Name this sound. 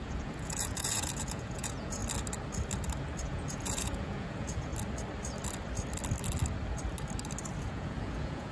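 coffee beans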